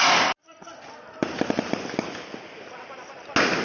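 A brief whoosh at the start, then from about one and a half seconds in a rapid string of sharp cracks of distant gunfire, with a few weaker ones spaced out after; the shots are police warning shots fired to break up a clash. Another short rush of noise comes just before the end.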